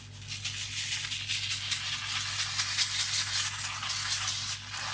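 Salt pouring from a carton onto newspaper: a dense, steady hissing patter of grains that builds about half a second in and eases off near the end. A steady low hum runs underneath.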